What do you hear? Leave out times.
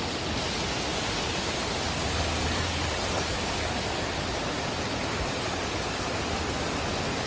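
Stream water rushing over rocks, a steady full hiss.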